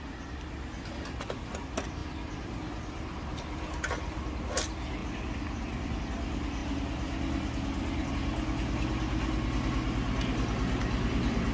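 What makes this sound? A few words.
vehicle engine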